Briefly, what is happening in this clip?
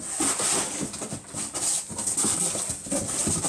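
Cardboard box and a tape-wrapped plastic tub of coarse sea salt being handled: uneven rustling, scraping and knocking as the heavy tub is lifted out of the box.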